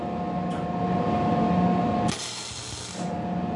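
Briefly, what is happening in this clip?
Wire-feed welder welding a steel bracket onto a tractor linkage bar.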